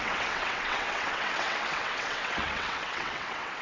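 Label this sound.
audience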